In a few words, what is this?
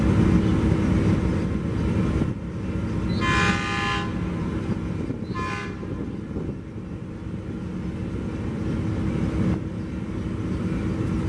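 train horn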